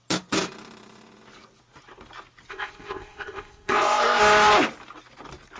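Two clinks of a glass dish set down on a stainless steel counter, then a stick blender runs in one short burst of about a second, whining steadily in the soap batter to mix in the just-added fragrance oil.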